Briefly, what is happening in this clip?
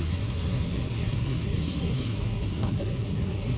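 Cessna 150's four-cylinder Continental O-200 engine and propeller droning steadily in the cabin, under a broad rush of wind noise. The engine note changes pitch a few times, as power is adjusted on the approach to land.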